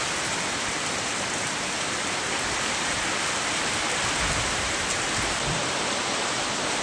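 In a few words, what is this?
rain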